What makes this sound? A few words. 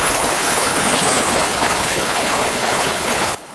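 noise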